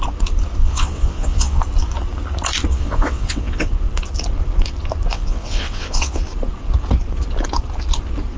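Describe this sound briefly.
Close-miked eating of soft bread: many small wet clicks of biting and chewing.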